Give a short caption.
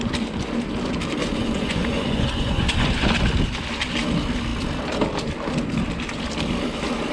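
Mountain bike being ridden on a dirt singletrack: steady tyre and riding noise, broken by short knocks and rattles as the bike goes over bumps.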